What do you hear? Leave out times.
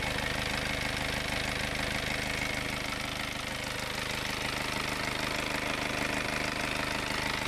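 Turbo-diesel engine idling steadily, freshly rebuilt with new piston rings.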